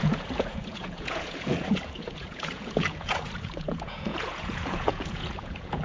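Choppy water slapping irregularly against the hull of a jet ski drifting at sea, over a constant low rumble of wind and water.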